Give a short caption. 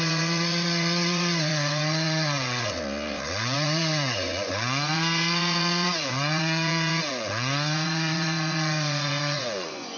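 Stihl two-stroke chainsaw running at high revs as it cuts into the base of a sonokeling (Indian rosewood) trunk, its engine note sagging and recovering several times.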